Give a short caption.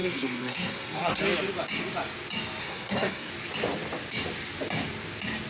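Food frying in oil in a wok over a fire, with a steady sizzle. A metal ladle stirs and clinks against the pan again and again.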